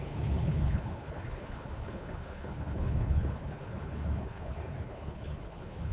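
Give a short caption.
Car ferry's diesel engine running with a steady low hum, under heavy wind buffeting on the microphone.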